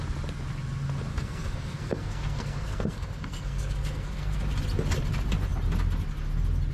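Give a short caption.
Off-road vehicles, Jeeps and a Toyota 4Runner, crawling one after another over a rocky trail in low gear.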